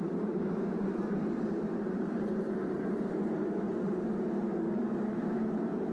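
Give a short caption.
A pack of BriSCA F2 stock cars racing, several engines running together loud and steady.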